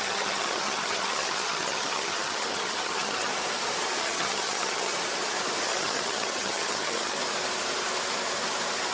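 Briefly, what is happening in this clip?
Rice combine harvester running steadily while harvesting: a loud, even mechanical rush with a faint steady hum, unchanging throughout.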